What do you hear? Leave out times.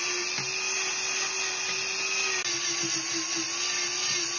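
Electric angle grinder with a sanding disc running steadily while sanding the curved edge of a wooden piece. Its motor whine sags slightly in pitch now and then as the disc is pressed into the wood, over a hiss of abrasive on wood.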